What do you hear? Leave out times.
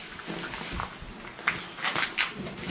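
Footsteps on a loose rock and rubble floor: irregular crunching, with stones clacking underfoot.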